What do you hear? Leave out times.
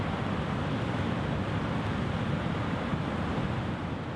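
Waterfall on a river swollen with spring meltwater, rushing steadily.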